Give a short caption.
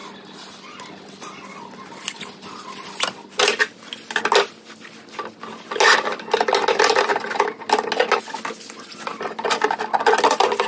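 Carbon-fibre drone frame parts being handled on a wooden desk: scattered sharp knocks and clicks of tubes and plates.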